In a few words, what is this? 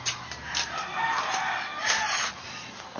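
rooster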